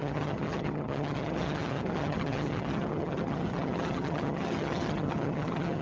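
Loud wind buffeting the microphone of a camera riding in a moving vehicle. It cuts off abruptly near the end and a siren takes over, wailing up and down about twice a second.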